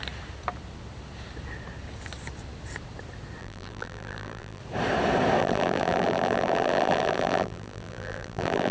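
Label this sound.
blow tube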